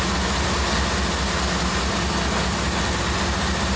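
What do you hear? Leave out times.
A consist of Norfolk Southern GE diesel locomotives, an AC44C6M and C44-9Ws, rumbling steadily past.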